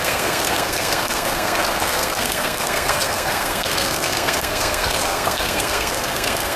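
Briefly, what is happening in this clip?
Steady pattering water ambience with scattered small drips and ticks.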